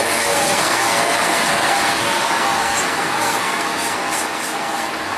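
Steady outdoor city street ambience: an even wash of noise, likely distant traffic, that slowly fades.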